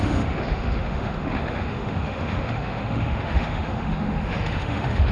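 Wind buffeting the microphone: an uneven low rumble that swells a few times.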